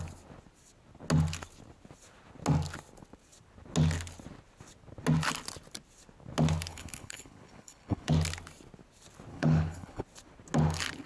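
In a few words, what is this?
axe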